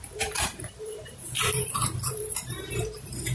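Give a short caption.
Hands tearing apart a whole rotisserie chicken.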